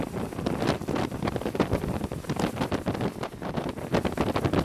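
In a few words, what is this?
wind noise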